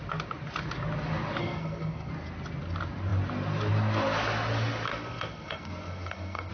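Scattered light clicks and taps of bolts and a new plastic engine cooling fan being fitted by hand onto a Yamaha Mio Soul scooter's engine, with a few sharper clicks about five seconds in. A low steady hum runs underneath and swells briefly in the middle.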